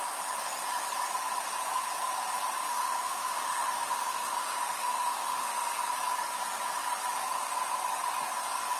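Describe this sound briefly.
Hand-held hot-air blower running steadily, drying freshly applied chalk paste: an even whoosh with a constant tone in it.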